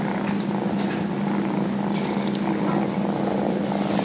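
A kitten purring faintly while nursing, with a few small faint clicks.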